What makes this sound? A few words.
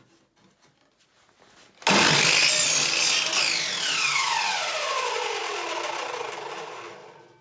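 miter saw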